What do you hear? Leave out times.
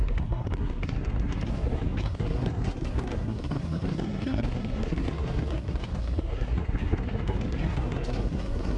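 Heavy wind buffeting on the microphone at riding speed on a Kymco Xciting 250i maxi-scooter, with the scooter's engine and road noise underneath. It is loud and steady.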